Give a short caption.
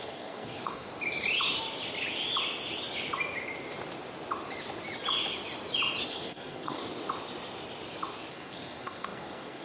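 Tropical forest ambience.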